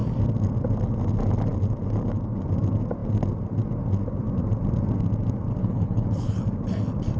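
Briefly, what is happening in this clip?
Steady low rumble of wind on the microphone and road noise while riding along a road, with scattered brief clicks and rattles.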